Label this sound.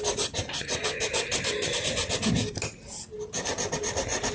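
pencil on paper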